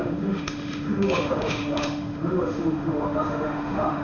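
Background speech with a steady low hum, and a few light clicks as the metal vape tank's parts are handled and fitted together.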